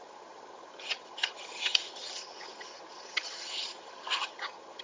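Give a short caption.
Double-sided origami paper being handled and folded by hand.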